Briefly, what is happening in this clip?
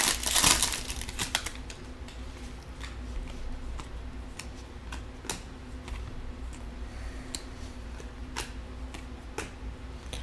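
Trading cards handled and flipped through one at a time, each card sliding off the stack with a small click.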